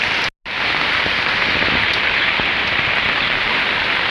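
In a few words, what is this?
rain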